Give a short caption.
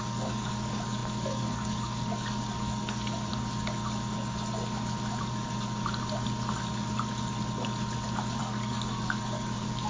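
Aquarium pump running with a steady hum and water trickling.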